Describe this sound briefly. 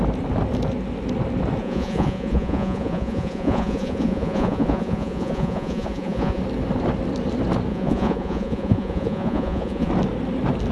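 Wind buffeting and road rumble on a handlebar-mounted camera microphone on a racing bicycle at speed, with many small knocks and rattles from the bike.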